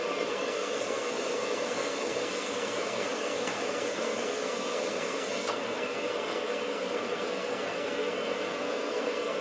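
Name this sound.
gas furnace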